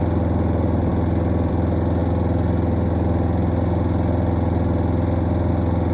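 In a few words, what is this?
lawn mower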